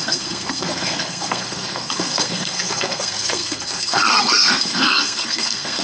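A herd of village pigs eating wet mash from a trough, with steady smacking and slurping. About four seconds in, one pig gives a few short, loud squeals.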